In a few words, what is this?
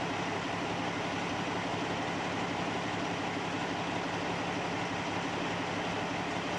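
fire truck engine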